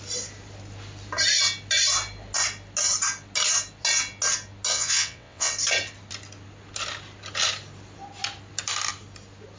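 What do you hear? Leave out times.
Ramen kitchen work: metal utensils and pots clattering. A hissing wash comes first.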